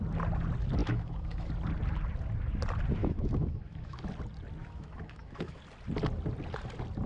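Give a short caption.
Water splashing and slapping against a kayak's hull as it moves over choppy water, with wind rumbling on the microphone.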